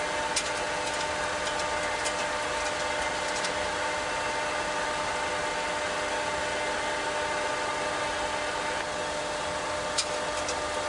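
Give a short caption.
Steady cockpit noise of a Boeing 737 Classic full-flight simulator: a rumble of simulated engine and airflow noise with a hum of several steady tones, and a few light clicks.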